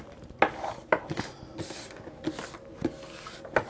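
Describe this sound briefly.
Cards being handled on a tabletop: scattered light taps and clicks.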